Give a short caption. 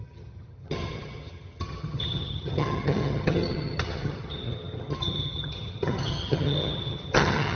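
Badminton rally in a sports hall: rackets strike the shuttlecock at irregular intervals, with short squeaks of shoes on the wooden floor between hits, all echoing in the hall.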